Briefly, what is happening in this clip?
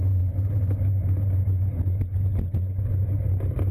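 Steady, loud low rumble of a bicycle rolling along the street: road vibration and wind carried through a seat-post-mounted action camera in its waterproof housing. Small knocks from bumps are scattered through it.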